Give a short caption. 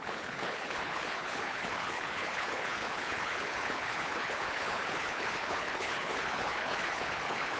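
Concert audience applauding.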